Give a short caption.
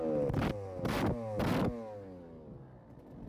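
Dirt bike engine being blipped: the revs rise sharply and fall away a few times.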